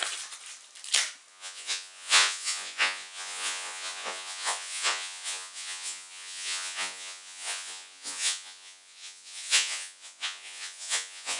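Polyethylene foam packing wrap and a plastic bag being pulled apart and unwound by hand: an irregular run of rustling with sharp crackles.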